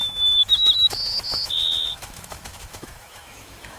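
A quick run of five or six short, high whistled notes at slightly different pitches over about two seconds, with faint light ticking behind them.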